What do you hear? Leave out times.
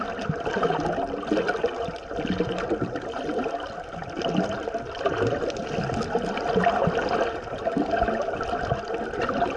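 Water gurgling and moving around a camera held underwater: a continuous muffled wash with small irregular knocks and crackles.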